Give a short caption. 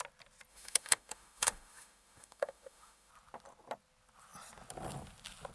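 Irregular small clicks, taps and light metallic clatter from handling the air rifle and its slugs at the shooting bench, with a few short rustles.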